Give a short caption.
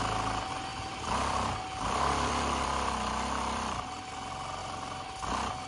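A handheld vacuum cleaner switches on.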